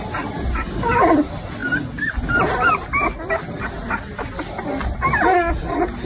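Young puppies whimpering and squeaking: a string of short, high whines that rise and fall in pitch.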